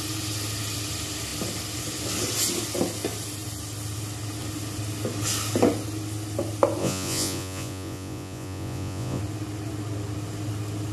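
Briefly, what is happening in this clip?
Shredded chicken and tomato paste sizzling in hot oil in a steel pot, stirred with a wooden spatula that scrapes and knocks against the pot.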